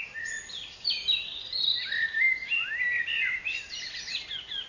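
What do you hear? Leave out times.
Several birds chirping and singing, many short quick calls overlapping in busy spells with brief lulls between them.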